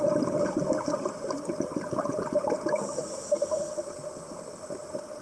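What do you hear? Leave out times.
Scuba diver breathing through a regulator, heard underwater: a short hiss on each inhale.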